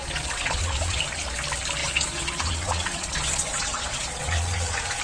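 Steady trickle of running water, with scattered small clicks.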